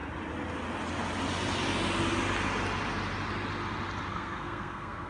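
A car passing by on the road: engine and tyre noise swelling to a peak about two seconds in, then fading away.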